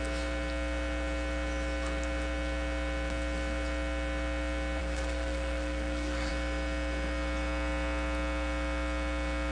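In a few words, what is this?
mains hum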